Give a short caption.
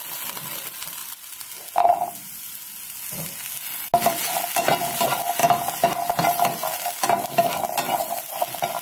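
Green chillies and garlic cloves sizzling steadily as they fry in a frying pan, stirred with a spatula that scrapes against the pan in short, repeated strokes.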